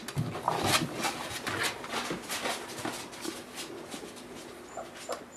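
Boerboel puppies whimpering and yipping among scattered clicks and knocks, with a few short high squeaks near the end.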